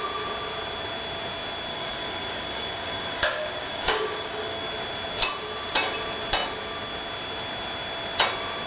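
Small brass bell struck by a budgerigar at irregular intervals: about eight sharp dings, each with a short ring.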